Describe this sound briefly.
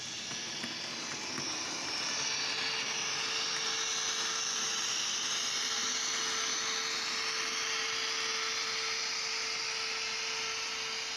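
Bemo model of a Rhaetian Railway electric locomotive running under its ESU LokSound decoder: electric traction whine and hum from the model's small speaker, with the whine shifting in pitch as it moves.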